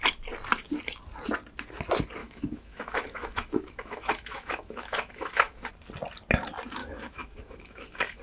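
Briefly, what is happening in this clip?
Close-miked chewing and crunching of food: a man eating grilled mackerel, seasoned soybean sprouts and multigrain rice, with wet mouth clicks throughout.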